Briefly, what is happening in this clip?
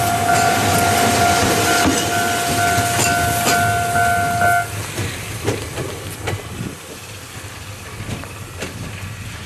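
Ohmi Railway electric train passing close by and slowing into the station, its wheels clicking over rail joints.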